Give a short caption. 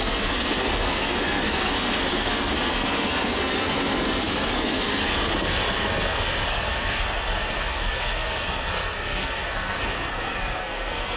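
Container freight train running past, with a steady rumble and clatter of wagon wheels on the rails.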